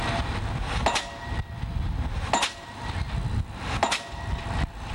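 Pile-driving hammer striking a pile at a steady pace, three sharp blows about a second and a half apart, with a low steady rumble underneath.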